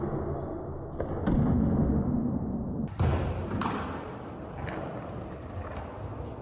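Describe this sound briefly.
Skateboard being ridden and popped: several sharp wooden knocks and landing thuds, with the rumble of urethane wheels rolling on pavement between them.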